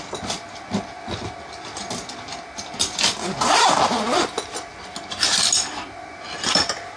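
Metal spanners clinking and rattling as they are handled to find the right size, with a few sharp knocks and brief rustles. Near the end a spanner is brought up to the nut on the threaded rod.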